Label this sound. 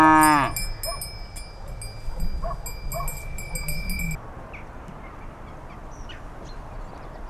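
cow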